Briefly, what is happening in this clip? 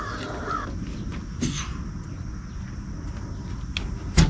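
A plastic kayak is lifted and set onto a car's roof rack.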